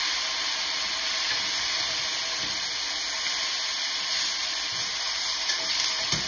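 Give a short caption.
Shredded purple cabbage sizzling in a hot stainless-steel sauté pan as it is stirred with a wooden spatula, a steady hiss.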